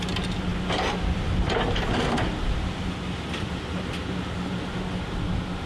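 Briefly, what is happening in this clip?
Ford Super Duty pickup truck's engine running steadily at low speed as the truck pulls into a snowplow's mount.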